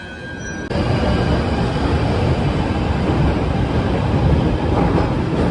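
London Underground tube train moving along a station platform: a loud, steady rush of wheel and motor noise that cuts in abruptly about half a second in. Before it, quieter platform sound with a thin steady whine.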